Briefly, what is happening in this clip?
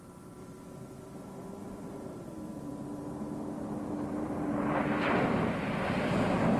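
First-generation Mitsubishi Pajero driving up a dirt track toward the microphone. Its engine grows steadily louder.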